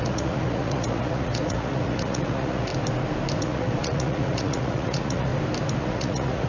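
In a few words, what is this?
equipment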